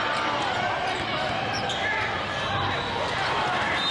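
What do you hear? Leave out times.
A basketball bouncing on a hardwood court during a game, with sharp bounces at irregular intervals, over the steady chatter of a crowd echoing in a large hall.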